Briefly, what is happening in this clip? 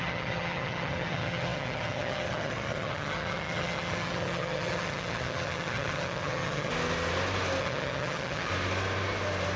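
Cat 385C LME hydraulic excavator's diesel engine running at working speed. Its note dips briefly and recovers several times as the machine digs and swings.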